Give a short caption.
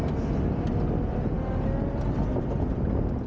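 Austin Champ with its Rolls-Royce four-cylinder engine driving along, the engine and drivetrain running with a whine that rises and falls in pitch with the revs.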